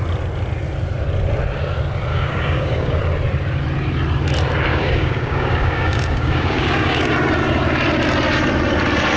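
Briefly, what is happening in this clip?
Focke-Wulf Fw 44 J Stieglitz biplane's seven-cylinder Siemens-Halske Sh 14 radial engine running as the plane flies past overhead.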